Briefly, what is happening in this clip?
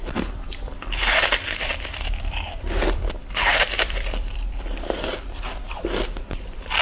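Close-up biting and crunching of packed freezer frost, crisp irregular crunches as chunks are bitten off the block.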